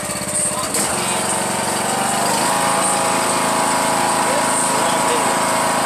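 John Deere riding lawn mower's engine running. It pulses fast at first, and after a sharp click about a second in it picks up speed and runs louder and steadier.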